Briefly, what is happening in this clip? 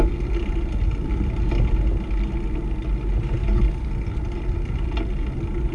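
A beach cruiser bicycle rolling along an asphalt street, with steady wind rumble on the action camera's microphone and tyre noise throughout. Occasional short clicks and rattles come from the bike over bumps.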